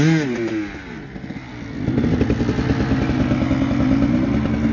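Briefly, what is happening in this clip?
Dirt bike engines revving in repeated bursts, the pitch climbing and dropping again and again, as the bikes are forced up a steep muddy climb, with some clatter.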